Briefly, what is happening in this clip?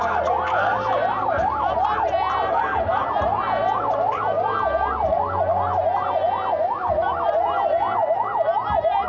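Several sirens sounding at once, a fast up-and-down yelp over a slower wail, amid crowd noise.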